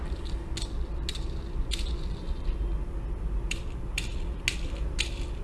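Small die-cast toy jeep with plastic wheels being handled in the fingers: a series of about seven light, sharp clicks and rattles as it is turned over and its parts knock.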